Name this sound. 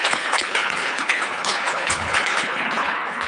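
audience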